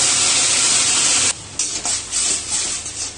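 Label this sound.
sizzling water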